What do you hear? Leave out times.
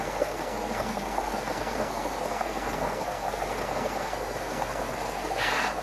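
Water running and swirling steadily in a whirlpool.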